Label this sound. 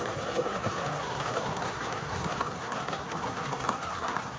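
steam locomotive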